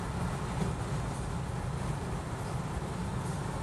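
Steady low rumble of road and engine noise heard inside the cabin of a car cruising on the highway.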